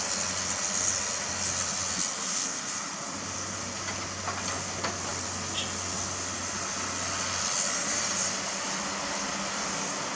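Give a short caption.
Diesel engines of an excavator and dump trucks running steadily, with a low hum that comes and goes several times.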